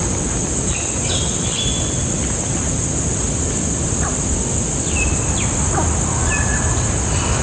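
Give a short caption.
Outdoor ambience: a steady high-pitched insect chorus, with scattered short bird chirps over a low rumble.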